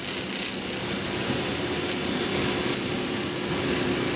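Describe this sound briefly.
Omag Blade5 CNC saw's diamond disc blade spinning and grinding into a stone block: a steady cutting noise with a constant hum underneath.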